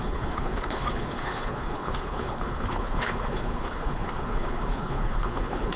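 Computer keyboard typing and mouse clicks: a few scattered, uneven keystrokes over a low steady background hum.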